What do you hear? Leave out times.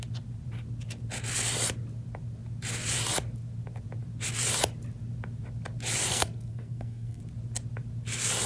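Disposable paper trimmer blade, in its plastic carriage, drawn along the edge of a sanding sponge block.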